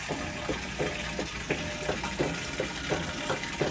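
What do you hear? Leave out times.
Maytag top-load washer filling.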